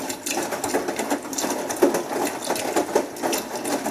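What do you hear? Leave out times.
Beko WMB81445L washing machine in its main wash, the drum turning and tumbling a load of laundry through the wash water, with splashing and sloshing over the motor's running.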